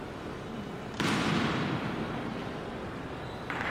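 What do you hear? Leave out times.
Honor guard's drill strikes on the polished stone floor.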